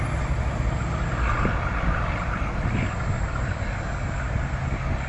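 Diesel train pulling away into the distance, its engine a steady low drone that slowly fades.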